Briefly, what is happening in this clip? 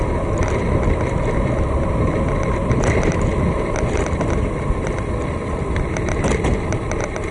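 Bicycle riding along a paved path.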